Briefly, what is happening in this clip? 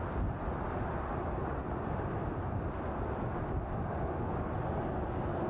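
Steady noise of motorway traffic: tyres and engines of passing lorries and cars.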